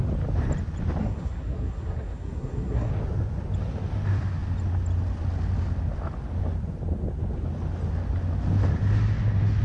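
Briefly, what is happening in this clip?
Wind rushing over the camera's microphone during a tandem paraglider flight: a loud, steady low rumble that swells and eases with the airflow.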